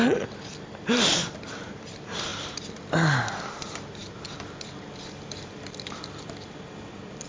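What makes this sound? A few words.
vegetable peeler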